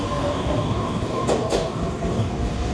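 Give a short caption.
Electric passenger train running past along a station platform.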